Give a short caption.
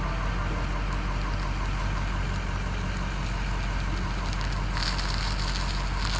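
Car engine running with a steady low rumble.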